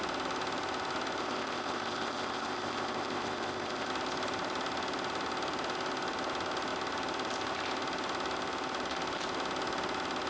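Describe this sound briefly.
Super 8 film projector running steadily: a constant mechanical hum of motor and film transport, with several fixed tones.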